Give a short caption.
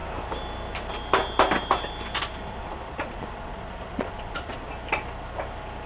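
Light clicks and clatters of a plastic toy train being handled and pushed on carpet.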